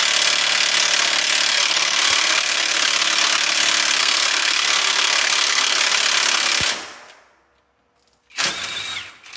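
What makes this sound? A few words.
impact wrench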